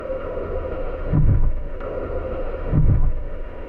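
Muffled sound from a camera held under the sea surface: a steady low water rumble with two dull low thumps about a second and a half apart.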